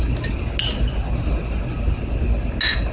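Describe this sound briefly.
A glass bottle is set down with a thump and clicks as it is opened.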